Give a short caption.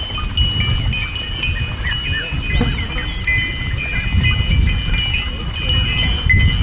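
A flock of goats and sheep milling about, with a few brief calls over a low rumbling noise and a steady high-pitched ringing.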